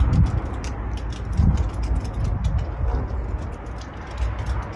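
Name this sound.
handling noise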